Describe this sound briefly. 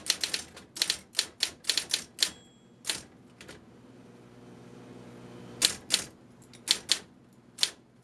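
Sears Best Corrector electric typewriter (built by Brother) being typed on: quick runs of sharp typebar strikes over the motor's steady hum.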